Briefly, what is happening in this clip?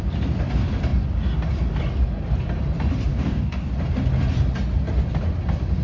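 Freight train boxcars rolling past: a steady low rumble of steel wheels on the rails, with light intermittent clicking as the wheels cross rail joints.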